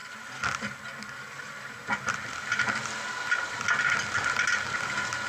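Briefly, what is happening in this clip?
A four-wheel drive crossing a river.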